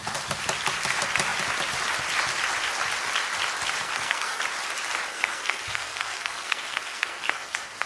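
Audience applauding, a dense patter of many hands clapping that starts at once and slowly thins out near the end.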